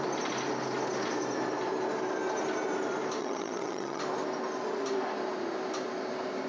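Cabin noise of a city transit bus under way: a steady drive hum with a constant whine, and a few light clicks and rattles.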